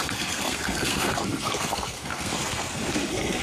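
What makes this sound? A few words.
wind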